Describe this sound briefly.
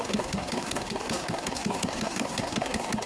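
Small antique single-cylinder stationary engine running, with a rapid, even beat.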